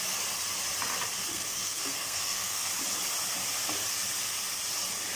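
Chopped tomatoes, small onions and green chillies sizzling steadily in hot oil in a kadai, with a spatula stirring and scraping through them.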